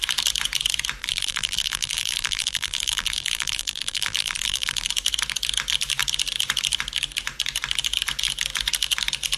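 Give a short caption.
Fast, continuous typing on a Matrix 8xv2.0 mechanical keyboard with an aluminium plate, years-old broken-in stock unlubricated Cherry MX Red linear switches and GMK Handarbeit doubleshot ABS keycaps: a dense, unbroken run of keystroke clacks.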